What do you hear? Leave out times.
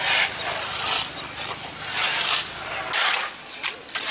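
Metal shovel blades scraping wet mud and grit off a paved road.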